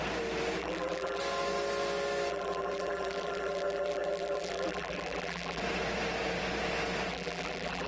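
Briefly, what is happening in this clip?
Train running with a steady rumble and a constant tone.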